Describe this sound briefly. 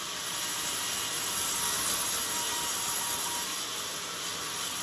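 Band saw blade cutting lengthwise through a hard old coconut palm log: a steady rasping hiss of the blade in the wood, swelling and easing a little in loudness.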